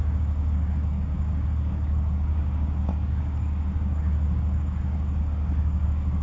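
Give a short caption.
A steady low rumble.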